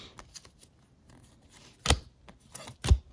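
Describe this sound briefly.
Baseball cards being flipped through by hand.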